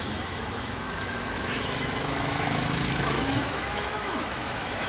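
Street noise with an engine running nearby, a steady low hum that grows a little louder around the middle, and faint voices in the background.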